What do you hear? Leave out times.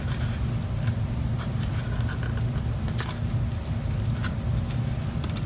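Steady low background rumble, with scattered light clicks and taps from hands working the old cells out of a PowerBook 1400 battery pack's plastic case.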